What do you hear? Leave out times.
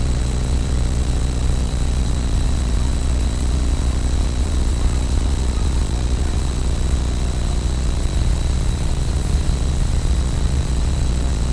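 Steady electrical hum and hiss with a faint high whine, unchanging throughout, with no other sound: the noise floor of a film transfer without a soundtrack.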